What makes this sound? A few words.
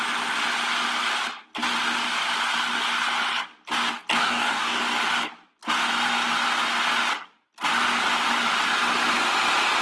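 food processor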